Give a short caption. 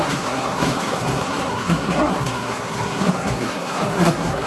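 Toy electric trolley car running on three-rail tinplate track: a steady motor hum and rumble of metal wheels, with a few sharp clicks along the way.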